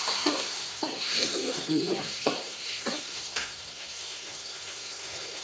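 A stir-fry sizzling steadily in a steel wok over a gas burner, with heavy steam, while a spatula knocks against the wok about five times as the food is stirred.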